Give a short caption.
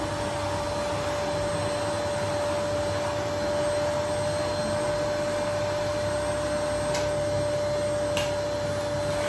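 Vacuum cleaner running steadily with a constant motor whine while its hose nozzle is worked over fabric sofa upholstery.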